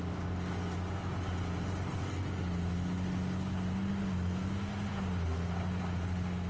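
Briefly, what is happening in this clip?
CAT hydraulic excavator's diesel engine running steadily under working load while it digs mud, its low drone shifting slightly in pitch a few times.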